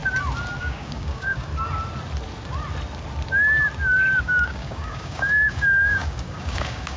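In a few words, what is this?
whistling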